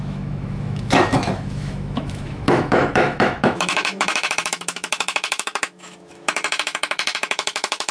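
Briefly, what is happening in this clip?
Rust being worked off a corroded steel cleaver blank by hand.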